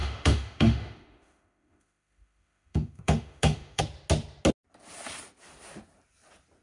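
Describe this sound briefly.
Hammer driving nails through roll roofing into a wooden shed roof: three quick runs of about seven blows each.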